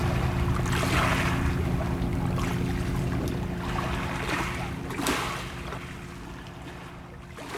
Embouchure du Sierroz, Aix-les-Bains, France - Vagues
Sur les berges du lac dans les rochers, vagues et passages de bateaux sur le lac du Bourget.